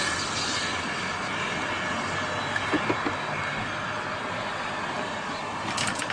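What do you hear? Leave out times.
Steam-hauled passenger train pulling away over the track: steady running noise of the locomotive and coaches.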